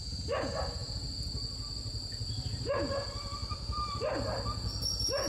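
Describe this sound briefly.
A dog barking over and over: quick runs of short barks.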